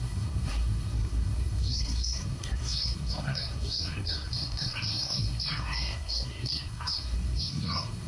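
A bird chirping over and over: a quick run of short, high, downward chirps, about three a second, starting about one and a half seconds in and stopping near the end, over a low rumble.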